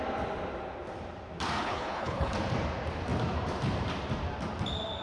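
Thuds of a volleyball being served and hit on an indoor court, over a steady echoing hall noise that suddenly gets louder about a second in. A brief high tone sounds near the end.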